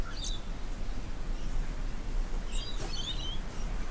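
Wind rumbling on the microphone, with short high bird chirps about half a second in and again around three seconds in.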